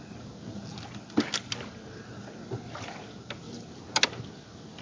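A few short, sharp knocks and clicks over a low steady background rumble, the loudest a quick double knock about four seconds in.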